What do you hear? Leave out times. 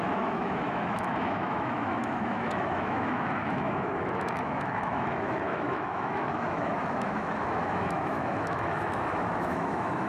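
Lockheed F-35A Lightning II jet engine noise, loud and steady, from an F-35 on the runway.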